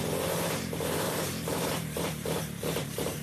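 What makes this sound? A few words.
dirt bike engine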